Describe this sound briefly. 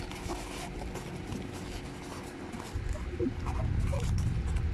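Corrugated cardboard being handled: fingers pressing, bending and rubbing the slit cardboard strips, giving soft scratchy rustles and scattered small clicks.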